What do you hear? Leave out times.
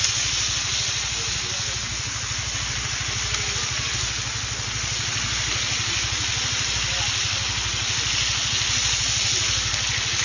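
Banana-leaf-wrapped fish frying in oil on a hot flat griddle, an even sizzle, over a steady low mechanical hum.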